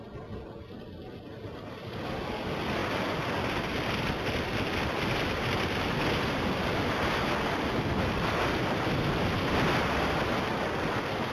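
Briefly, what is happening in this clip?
Wind rushing and buffeting over the microphone of a camera carried aloft on a kite line: a loud, dense rushing noise.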